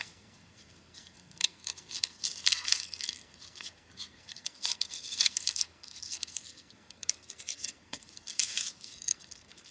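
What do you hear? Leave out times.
A craft knife scoring and cutting round holes in a white disposable lunch box lid: irregular runs of short, scratchy strokes, with brief pauses between cuts.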